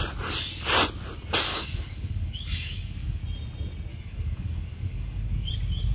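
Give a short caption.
Outdoor ambience with a steady low rumble.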